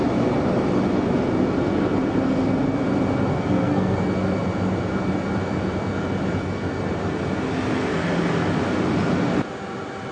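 Diesel engine of a heavy tractor-trailer running as the truck drives slowly past, with road noise. A little under ten seconds in, the sound cuts abruptly to a quieter engine from a second truck.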